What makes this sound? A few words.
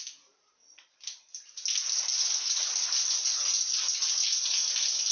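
shower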